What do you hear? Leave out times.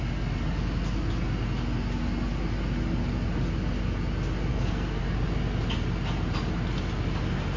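Thaco Forland truck's diesel engine running steadily at low speed while it hauls a heavy load of acacia logs over a rough dirt track.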